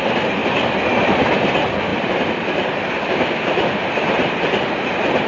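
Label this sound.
train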